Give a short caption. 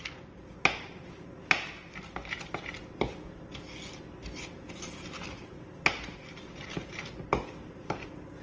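Kitchen dishes and utensils clinking, tapping and knocking at irregular intervals over a faint steady hum.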